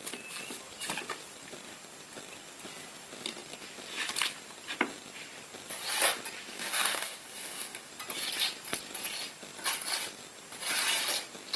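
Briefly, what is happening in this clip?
Irregular scrapes and clicks of a trowel working cement mortar against a wall, with small stone strip tiles knocking as they are pressed into place.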